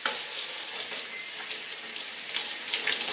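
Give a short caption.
Metal burner caps and stove grates being set back onto a gas cooktop.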